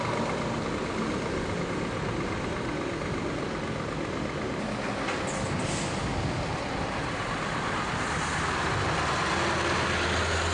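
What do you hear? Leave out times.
Scania truck driving on the road: steady engine and road noise.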